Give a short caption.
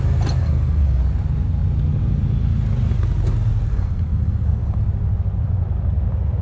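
ATV and side-by-side engines running steadily as the machines roll across a wooden plank bridge.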